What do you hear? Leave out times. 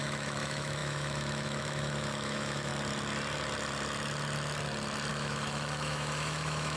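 Farmall H tractor's four-cylinder engine working hard under load as it pulls a weight-transfer sled, running loud and steady, its pitch sinking slowly as the sled bears down.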